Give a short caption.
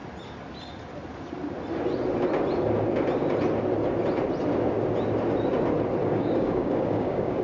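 Electric passenger train crossing a steel girder railway bridge.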